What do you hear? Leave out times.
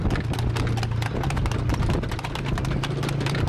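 A horse's hooves clip-clopping rapidly at a fast trot on a paved road as it pulls a two-wheeled cart, over a steady low rumble.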